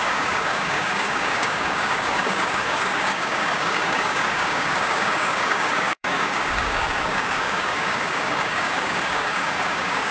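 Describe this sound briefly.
Steady rainfall: an even hiss of rain falling on surfaces.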